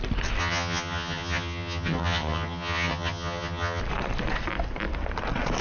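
A ripe durian's spiny husk being pried apart by hand along its seams: irregular cracking and crackling as the shell splits open, with a sharp crack about two seconds in and another near the end, over the rustle of plastic gloves.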